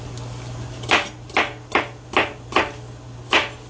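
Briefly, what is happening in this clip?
Chef's knife slicing bell pepper on a plastic cutting board.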